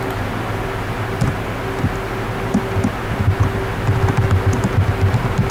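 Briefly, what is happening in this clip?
Computer keyboard typing: a few scattered keystrokes.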